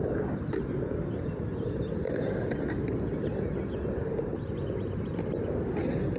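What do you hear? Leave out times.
Skateboard wheels rolling and carving on a concrete bowl with a steady rumble, broken several times by sharp clacks of the board.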